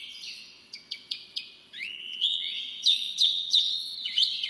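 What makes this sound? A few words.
songbird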